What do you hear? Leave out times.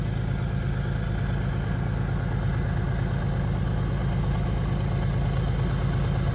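The diesel engine of a GE ES44ACi diesel-electric locomotive running steadily as the train approaches, growing slowly louder.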